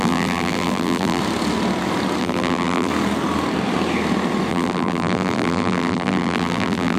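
Several quarter midget race cars with small Honda engines racing together on a short oval, their engines blending into one steady, continuous drone.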